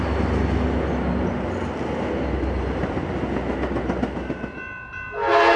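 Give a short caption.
Amtrak passenger trains sounding their locomotive air horns, each blast a steady multi-note chord.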